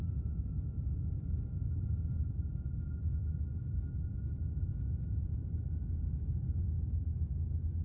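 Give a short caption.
Boeing 747-8 takeoff heard from a window seat in the cabin: a loud, steady rumble of engines and rushing air.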